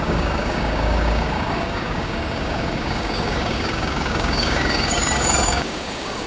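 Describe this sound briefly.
Small refrigerated delivery truck driving off and turning, its engine and tyres running steadily.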